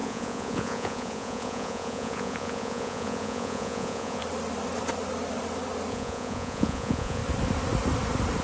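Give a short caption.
A mass of honeybees buzzing steadily in the air around an opened hive, a continuous drone of wingbeats. The colony is stirred up by having its comb and bees moved from an owl box into a new hive box.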